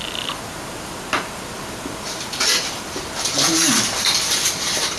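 A person eating chocolate close to the microphone: a few sharp mouth clicks, then crackly chewing noises, with a short falling hummed "mm" a little past the middle.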